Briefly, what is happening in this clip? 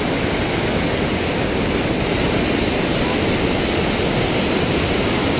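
Flooding river: muddy floodwater rushing past in a loud, steady torrent, with water spilling over a wall.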